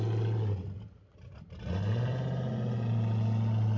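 Chevrolet Silverado pickup's engine and exhaust running with a deep, steady, loud rumble. The sound drops away for a moment about half a second in, then comes back with a slight rise in pitch as the truck pulls forward.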